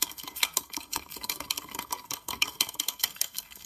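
A metal spoon stirs oil-and-lemon dressing briskly in a small glass measuring cup. The spoon clinks and scrapes against the glass in a quick, irregular run of clicks.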